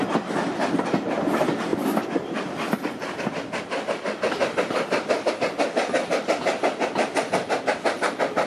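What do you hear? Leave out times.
Ivatt Class 2MT 2-6-0 steam locomotive working a train, with a fast, even rhythm of beats that runs without a break.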